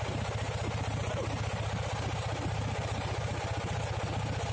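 A small engine running steadily with a rapid, even putter.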